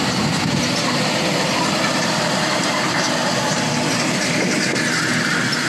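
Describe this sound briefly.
Fendt 828 Vario tractor's diesel engine working under load while pulling a five-furrow Kverneland reversible plough through the ground.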